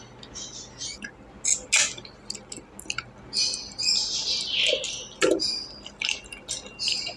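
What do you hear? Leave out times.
Wet mouth sounds of a person eating fish curry with rice by hand: lip smacks, sucking and chewing, with many short sharp clicks and squeaky wet noises.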